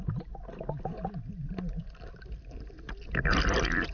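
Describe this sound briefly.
Water sloshing, splashing and gurgling around a camera at and under the surface, in irregular bursts.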